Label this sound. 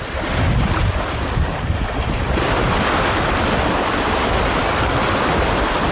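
wind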